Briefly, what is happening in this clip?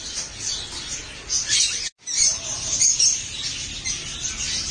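Masked lovebirds chattering: a constant stream of rapid, high-pitched chirps and squeaks.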